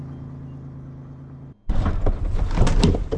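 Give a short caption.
International TranStar truck's diesel engine running at idle in the cab, louder for a moment.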